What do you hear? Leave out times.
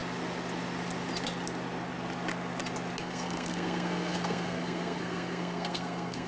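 Piña colada mix being poured from an upturned plastic bottle into the bowl of a BUNN slush machine. Underneath is the machine's steady low hum. Scattered small clicks and taps come through.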